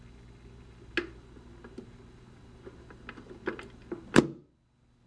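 Record changer turntable of a vintage all-in-one stereo running with a steady low hum, while a series of sharp clicks and knocks builds to a loud clunk about four seconds in. The sound then cuts off abruptly.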